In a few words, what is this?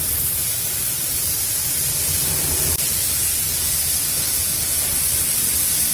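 hiss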